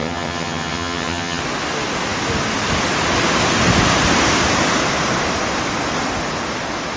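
Ocean surf washing onto a beach, a steady rush that swells with one wave about halfway through and then fades back.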